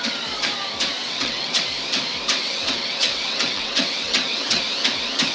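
Bare feet thudding on the running belt of a NewFit electric treadmill set to its top speed of 12 km/h, about three footfalls a second, over the steady running of its 2.0 HP motor and belt.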